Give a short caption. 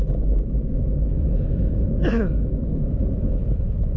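Wind rumbling on the microphone with road noise while cycling.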